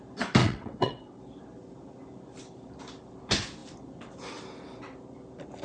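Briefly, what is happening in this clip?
Electric hand mixer running with its beaters in thick cake batter in a glass bowl, a steady high whine over the motor noise.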